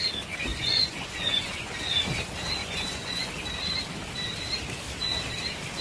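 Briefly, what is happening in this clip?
A crowd of young quail chicks peeping in heated brooder boxes: a continuous chorus of short, high chirps.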